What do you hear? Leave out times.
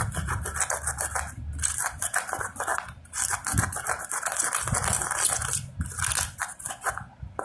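Metal hammer rod pounding and crushing cumin seeds in a half coconut shell, grinding them to powder.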